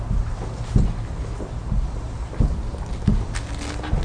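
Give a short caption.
Felt-tip marker drawing short strokes on a whiteboard, a few faint soft scratches over a low steady room hum.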